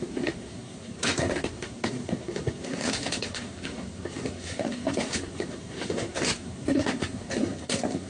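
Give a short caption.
Scissors snipping at toy packaging and its wire ties, with plastic and cardboard rustling between the cuts.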